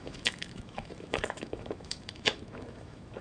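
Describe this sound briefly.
Close-miked eating of sauce-coated Korean fried chicken (a yangnyeom chicken drumette): bites with crisp crunches and steady chewing.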